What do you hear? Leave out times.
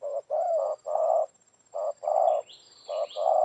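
Spotted dove (tekukur) cooing over and over in short phrases of several notes, each phrase broken off by a brief pause.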